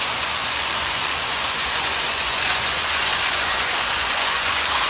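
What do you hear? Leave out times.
Märklin model trains running on pressed-steel M-track.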